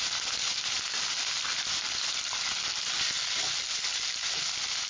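Chopped onion frying in hot oil with green chilli and curry leaves in a nonstick kadai: a steady sizzle. A wooden spatula stirs the onion through the pan in the later part.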